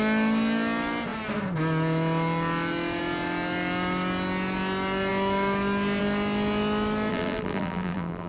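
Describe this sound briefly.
Straight-piped Honda B20 VTEC four-cylinder with 2.5-inch exhaust accelerating hard through the gears, heard from inside the cabin.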